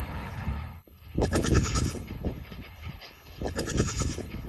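A Nigerian Dwarf goat kid bleating twice, two short calls about two seconds apart.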